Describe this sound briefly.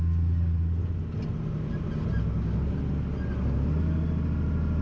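Diesel tractor engine running steadily under load, heard from inside the cab.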